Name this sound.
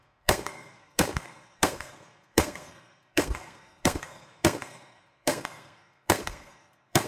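rifle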